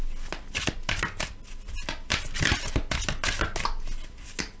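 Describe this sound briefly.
A deck of angel oracle cards being shuffled by hand.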